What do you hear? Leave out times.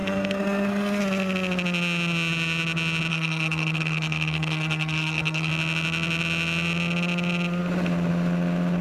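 Onboard sound of a 1982 Van Diemen Formula Ford's 1600 cc four-cylinder engine running hard at racing revs.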